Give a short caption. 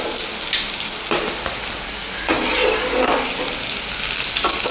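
Hot oil sizzling steadily as fish cutlets deep-fry in an aluminium kadai, with a few short clinks of a metal slotted skimmer against the pan as the cutlets are lifted out.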